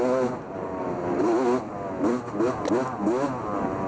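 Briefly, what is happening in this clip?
Motorcycle engine revving up and down over and over.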